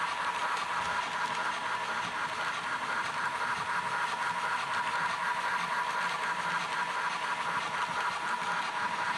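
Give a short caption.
Train sound running on: a steady hiss and a high whine with a fast, even clatter.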